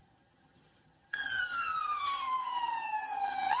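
Fire engine siren wailing, starting suddenly about a second in. Its pitch falls slowly through one long sweep, then rises quickly near the end.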